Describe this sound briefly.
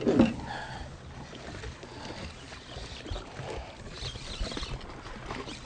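Steady low hum of an electric trolling motor pushing a small bass boat slowly along.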